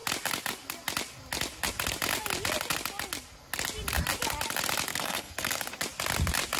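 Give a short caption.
A ground fireworks fountain burning.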